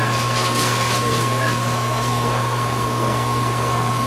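Steady electrical hum and fan-like hiss with a thin, constant high whine, with a few faint rustles or clicks in the first second and a half.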